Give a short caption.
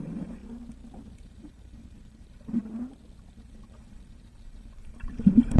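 Muffled underwater sound picked up by a submerged camera.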